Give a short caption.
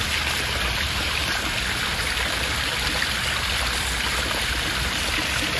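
Small backyard pond waterfall splashing steadily over rocks into a koi pond.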